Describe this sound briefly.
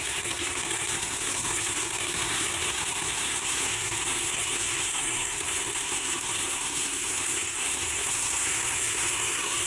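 Prakash multi-crop thresher driven by a small stationary engine, running steadily while threshing crop: an even engine drone with a constant rushing noise from the machine over it.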